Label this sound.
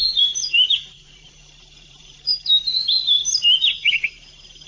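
magpie-robin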